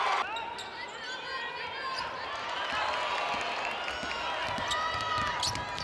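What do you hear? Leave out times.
Basketball game sound in a gymnasium: a ball bouncing on the court amid crowd voices and cheering. It comes in several short clips that cut in abruptly.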